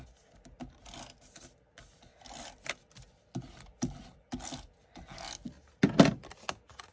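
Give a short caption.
Cardstock layers being handled, positioned and pressed down by hand on a glass craft mat.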